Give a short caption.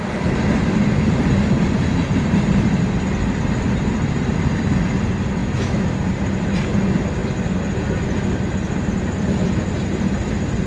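Freight train of tank cars, boxcars and covered hoppers rolling past: a steady rumble of wheels on rail, with occasional clicks.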